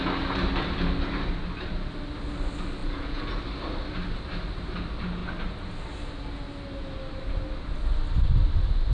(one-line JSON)
{"title": "鐵線里, Magong City - Construction sound", "date": "2014-10-23 12:09:00", "description": "In the temple, Small village, Construction, House demolition", "latitude": "23.53", "longitude": "119.60", "altitude": "4", "timezone": "Asia/Taipei"}